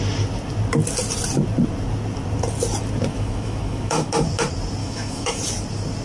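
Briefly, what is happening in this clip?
Wire whisk stirring thick chocolate batter in a stainless steel bowl, with sharp clinks of the wires against the bowl.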